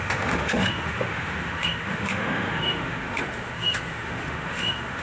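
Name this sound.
snowblower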